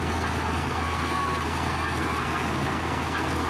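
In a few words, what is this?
bulldozer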